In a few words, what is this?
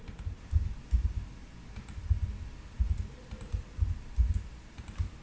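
computer mouse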